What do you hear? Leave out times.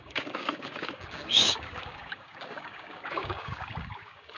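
Shallow tide-pool water sloshing and splashing with footsteps and small scrapes over rough reef rock.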